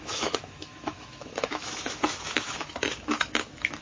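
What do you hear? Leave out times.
Crunching and chewing of crispy roast-pig (lechon) skin: a quick, irregular run of sharp crackles and bites.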